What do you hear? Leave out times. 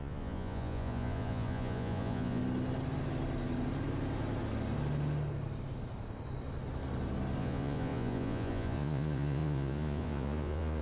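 Straight-piped CAT 6NZ (3406E) inline-six diesel in a semi truck pulling through the gears, heard from inside the cab. A high turbo whistle climbs and holds through each pull.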